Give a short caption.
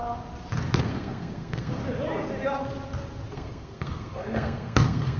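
People talking and calling out in a large echoing gym, with a few sharp thuds of a volleyball being hit or bouncing on the hardwood floor.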